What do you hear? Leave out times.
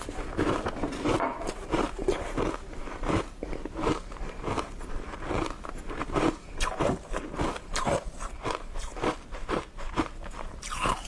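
Someone biting and chewing a block of ice coated in matcha powder, many sharp icy crunches in quick succession.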